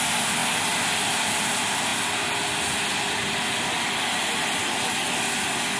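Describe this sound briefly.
Case IH 8250 Axial-Flow combine harvesting corn.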